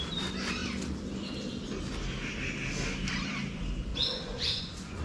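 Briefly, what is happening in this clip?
Birds chirping.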